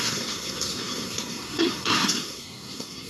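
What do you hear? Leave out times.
Water splashing as cut cauliflower is rinsed by hand in a plastic bowl, with water poured over it from a metal bucket.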